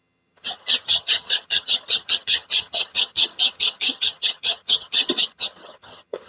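A small paint applicator is rubbed over an EVA foam petal in quick, scratchy strokes, about four a second, to shade it with red acrylic paint. The strokes thin out to a few faint ones near the end.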